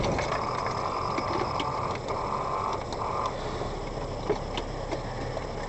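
A car collision heard from inside the car: a sudden loud impact right at the start, then steady engine and road noise with a high steady tone that comes and goes for a few seconds. It cuts off abruptly near the end.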